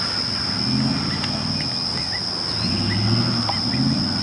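Distant pickup truck engine running, its low rumble swelling in a few surges, with a steady high insect drone and a few faint bird chirps.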